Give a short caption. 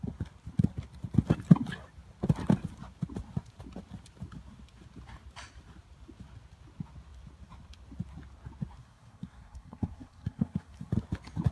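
Hoofbeats of a bay show-jumping horse cantering on an arena's sand surface.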